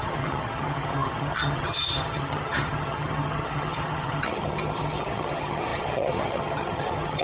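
Scattered small clicks and taps from multimeter test probes and hand tools being handled on a hard tabletop, one sharper click about one and a half seconds in, over a faint steady hum.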